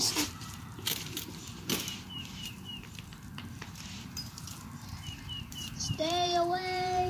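Wood fire in an open fire pit giving a few sharp pops, with short high chirps repeated in quick runs in the background, like a bird. Near the end a voice holds one steady note for about a second.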